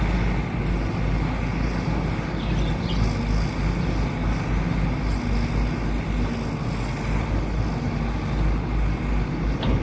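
Steady low diesel engine hum from excavators working, mixed with wind rumbling on the microphone. A few faint clicks near the end.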